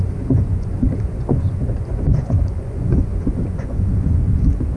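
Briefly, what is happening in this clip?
Wind on the microphone and water sloshing around a kayak, with scattered knocks and clicks from handling the bent rod and reel while a fish is fought.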